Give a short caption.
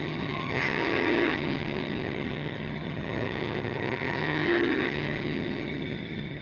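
Pitster Pro pit bike's small single-cylinder engine revving up and dropping back again and again as it accelerates out of each corner and closes the throttle into the next one, lapping a tight track.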